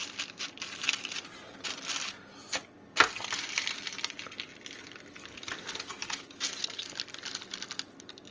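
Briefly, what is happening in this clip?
Thin paper crinkling and rustling as it is handled in a hinged plastic Play-Doh coin-press mold, with small irregular plastic clicks and taps.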